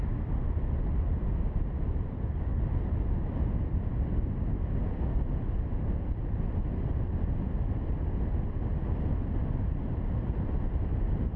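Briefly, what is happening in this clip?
Car driving at a steady speed: an even, unchanging low rumble of tyres on the road, wind and engine.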